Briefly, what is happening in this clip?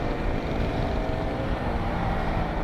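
Motorcycle engine running under way, mixed with wind and road noise.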